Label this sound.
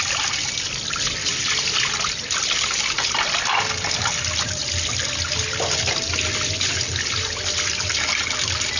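water tap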